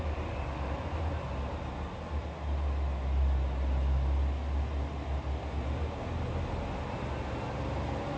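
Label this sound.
diesel train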